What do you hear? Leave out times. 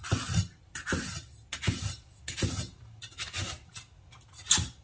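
Chef's knife chopping green bell pepper strips on a wooden cutting board.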